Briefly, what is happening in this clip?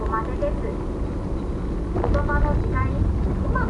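Car driving on a road, heard from inside the cabin.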